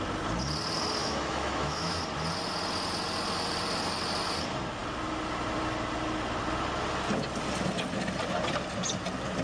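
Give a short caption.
Four-cylinder turbo diesel of a 2005 Bobcat T180 compact track loader running under load as the machine tracks and works its bucket, engine speed changing a few times.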